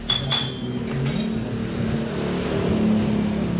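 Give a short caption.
A motor vehicle engine running steadily in the background.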